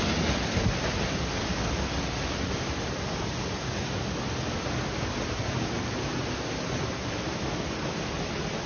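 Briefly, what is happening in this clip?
Hedge Creek Falls pouring into its rocky plunge pool close by: a loud, steady rush of falling and splashing water.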